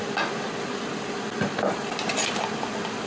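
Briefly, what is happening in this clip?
Scattered clicks and knocks from handling a small 3D-printed plastic container and a pair of needle-nose pliers on a wooden desk.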